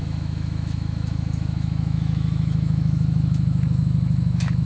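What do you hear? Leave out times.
Mitsubishi Lancer Evolution X's turbocharged 2.0-litre four-cylinder heard through a Buschur Racing 3-inch stainless catback exhaust with quiet muffler.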